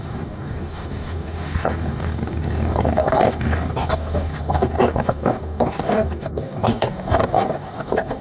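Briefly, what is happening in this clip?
Gloved hand working deep in a car's engine bay: scraping, rubbing and small irregular clicks and knocks of parts and fittings.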